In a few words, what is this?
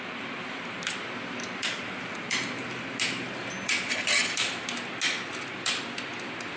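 spoon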